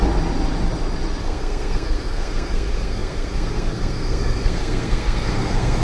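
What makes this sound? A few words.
car engine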